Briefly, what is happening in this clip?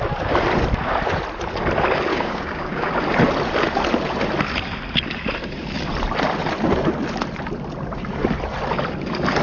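Water splashing and sloshing close to the microphone as a dog swims, with reeds brushing past, heard from a camera harnessed to the dog's back.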